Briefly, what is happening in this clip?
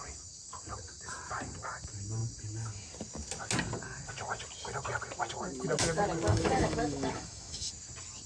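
Night-time rainforest insect chorus: a steady, high-pitched chirring.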